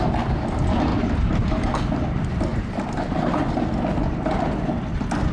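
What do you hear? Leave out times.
Street ambience: irregular footsteps and knocks on pavement over a steady background of traffic.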